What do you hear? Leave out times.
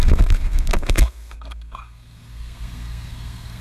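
Steady low wind rumble on the camera's microphone, with a few faint clicks early.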